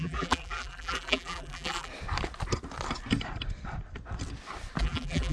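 Footsteps scuffing and crunching on granite rock and grit while walking uphill: a dense, irregular run of clicks and scrapes with low thumps under them.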